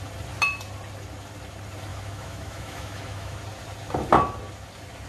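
A metal slotted spoon scraping and clinking against a frying pan and a ceramic bowl as fried chicken pieces are lifted out, over a faint sizzle of oil. Two sharp ringing clinks stand out, one about half a second in and a louder one about three and a half seconds in.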